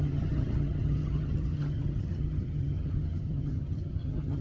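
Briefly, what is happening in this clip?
Outdoor road traffic: a steady low rumble of passing vehicles.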